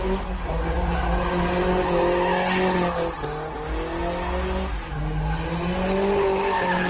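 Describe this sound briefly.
A car doing a burnout or drift.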